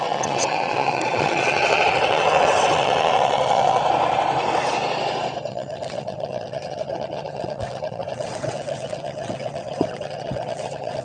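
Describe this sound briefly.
Electric motor and gear drivetrain of an RC scale crawler whining as it is driven in stops and starts over the trail, its pitch rising and falling with the throttle, heard close up from its bonnet.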